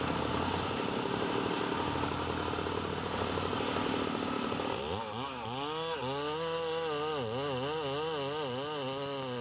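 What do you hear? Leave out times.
Husqvarna two-stroke chainsaw bucking a tualang log.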